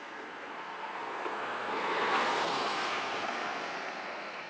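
A vehicle passing by: tyre and road noise swells to a peak about halfway through, then fades away.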